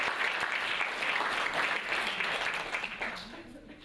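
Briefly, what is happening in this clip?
Audience applauding.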